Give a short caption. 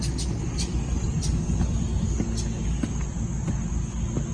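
Outdoor ambience: a steady low rumble with a faint, steady high-pitched insect drone, and a few soft clicks scattered through it.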